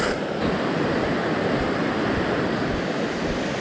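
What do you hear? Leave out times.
Fast mountain river rushing over rapids, a steady noise, with wind rumbling on the microphone.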